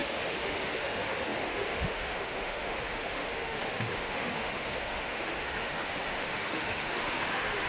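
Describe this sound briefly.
Water gushing from PVC inlet pipes into concrete trout-farm raceways, a steady splashing rush.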